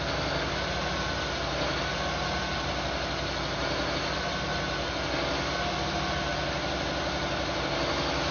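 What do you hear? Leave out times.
Case IH Quad Track tractor's diesel engine running steadily at low speed, a constant hum with no change in pitch or load.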